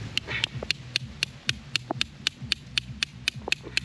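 A tent stake being driven into the ground with the hammer face of a small camping hatchet: quick, even strikes, about four a second.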